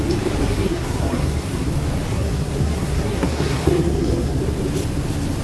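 Steady low rumble with a faint hum underneath: continuous background noise of the room or recording. A single faint click about three and a half seconds in.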